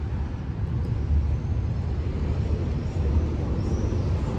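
A city bus running, a steady low engine rumble with street traffic noise around it.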